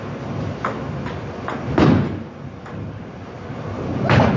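Bowling balls in a bowling alley: a ball lands on the lane with a sharp thud about two seconds in and rolls with a low rumble, then a longer crash of impacts near the end as balls and pins collide.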